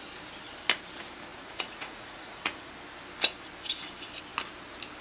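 About six sharp, separate clicks and ticks of a hex driver and small metal screws being worked on a 1/24-scale RC crawler's body.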